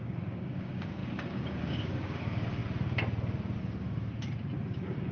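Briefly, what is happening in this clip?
A steady low mechanical hum, with a few sharp metallic clicks as a wrench works the bolts of a gearbox and axle housing.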